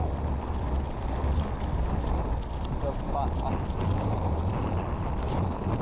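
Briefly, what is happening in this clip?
Wind buffeting the microphone of a camera on a moving mountain bike, with tyre noise on a dirt road.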